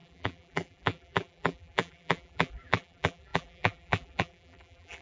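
A hammer driving a stake into the dirt, with steady blows about three a second that stop about four seconds in, then two lighter taps near the end.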